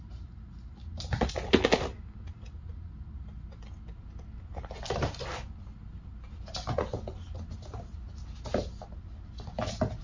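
Kittens' paws and claws scrabbling and skidding on a hardwood floor and foam mats as they chase and pounce, in about five short bursts of clicks and scuffs. The first burst, about one and a half seconds in, is the loudest.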